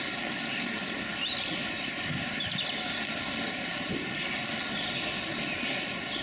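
Steady drone of Irish Rail diesel multiple units' engines as a railcar approaches slowly, with a few faint bird chirps.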